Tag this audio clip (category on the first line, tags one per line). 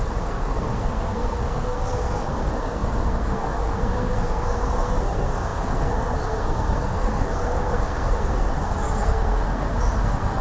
Soundscapes > Nature
natural-soundscape
field-recording
meadow
nature
raspberry-pi
soundscape
alice-holt-forest
phenological-recording